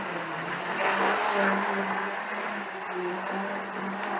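00 gauge model Class 50 diesel locomotive running along the track with a coach in tow: a steady electric motor whine whose pitch wavers slightly, over a hiss of running noise.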